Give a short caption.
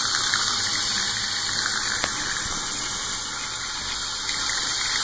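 A thin stream of tap water running steadily from a bathroom faucet into the sink drain.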